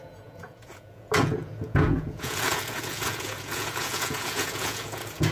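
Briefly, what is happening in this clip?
A knife cuts a potato on a wooden chopping board, with a few sharp knocks of the blade on the board.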